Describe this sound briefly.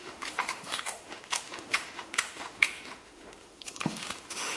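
Close-miked chewing and biting of soft stewed beef rib meat, a run of wet mouth sounds and small clicks.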